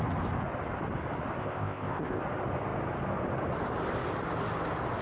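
Pickup truck towing a small camper trailer driving past, a steady engine and tyre rumble with road noise.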